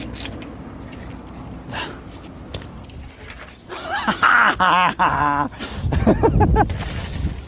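Light clicks and rattles of a recovered bicycle being handled, then a loud, drawn-out wordless shout of joy about three and a half seconds in, followed by a low rumbling noise near the end.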